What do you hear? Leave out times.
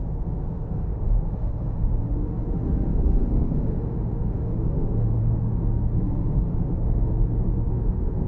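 Car driving on a city street: steady low rumble of engine and road noise.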